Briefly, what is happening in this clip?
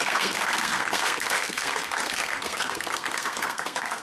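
Studio audience applauding.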